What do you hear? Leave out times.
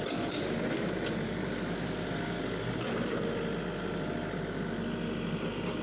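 Hitachi EX60 mini excavator's diesel engine running steadily while it digs.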